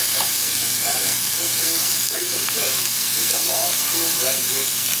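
Broccoli florets sizzling in oil in a stainless steel pan, a steady hiss, with a few light clicks of a spatula against the pan.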